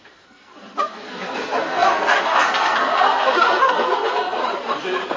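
Theatre audience laughing: the laughter breaks out about half a second in, swells, then slowly dies down.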